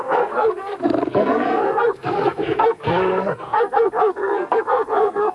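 German Shepherd snarling, growling and barking in a sustained attack, with many quick snaps.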